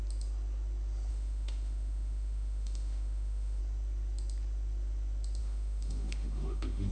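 A few scattered, faint computer mouse clicks over a steady low electrical hum.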